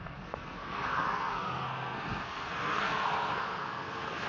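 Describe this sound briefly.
Car tyres hissing and splashing through standing water on a flooded road, heard from inside the vehicle, with a low engine hum underneath.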